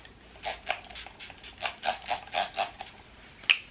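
Facial-mist pump spray bottle spritzed in quick succession, about a dozen short hisses over two or so seconds, then one more short hiss near the end.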